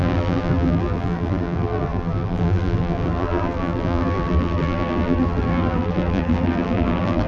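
City street ambience: steady traffic noise with the voices of people walking by.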